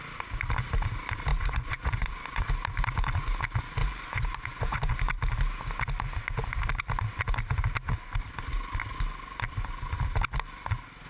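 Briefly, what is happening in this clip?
Dirt bike engine running as it rides a rough trail, heard with constant irregular thumps and jolts from bumps and wind on the microphone.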